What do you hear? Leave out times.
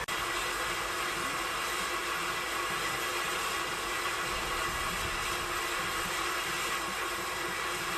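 Narrow-gauge steam locomotive moving slowly alongside a platform, with a steady hiss of steam throughout.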